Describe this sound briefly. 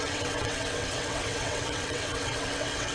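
Steady low electrical hum of room background.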